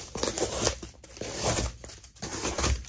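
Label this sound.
knife cutting cardboard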